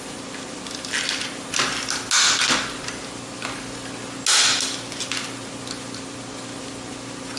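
Hard plastic parts of a toy RC car clicking and knocking as the body is handled and its snap-fit tabs are pried at: a few scattered clicks, two of them sharp and loud, about two and a half and four and a half seconds in.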